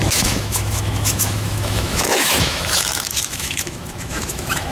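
Blue painter's tape being pulled off its roll and pressed onto car paint, with crackling and small ticks from the tape. About two seconds in there is a half-second ripping sound as a length of tape comes off the roll.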